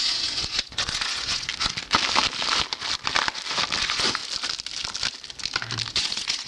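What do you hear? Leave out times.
Rustling and crinkling of a padded paper mailer being cut open with a utility knife and handled.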